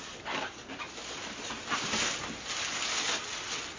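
Plastic wrapping crinkling and the cardboard box rustling as a heavy electric unicycle is hauled up out of it, with strained breaths from the effort. The rustling is loudest in the middle.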